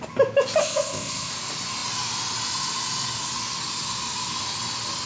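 Aerosol can of insecticide spraying in one long, steady hiss that starts about a second in.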